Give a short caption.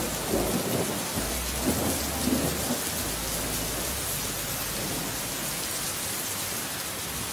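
Thunderstorm: steady rain hiss.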